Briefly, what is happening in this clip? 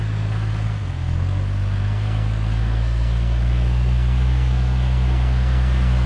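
Toyota Land Cruiser 70-series 1HZ diesel engine running at low revs as it crawls over rocks.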